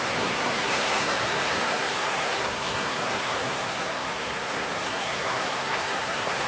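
Steady, even rush of the sea and wind around a sailing catamaran under way in open water, with no distinct knocks or calls.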